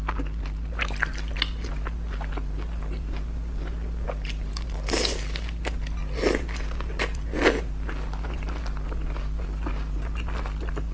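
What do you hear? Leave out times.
Close-miked eating sounds of crisp pan-fried dumplings: scattered crunchy bites and chewing, over a steady low hum.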